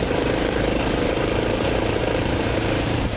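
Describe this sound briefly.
Suzuki DR650's single-cylinder four-stroke engine running while the motorcycle is ridden on a dirt trail, the engine note rising and falling as the throttle changes.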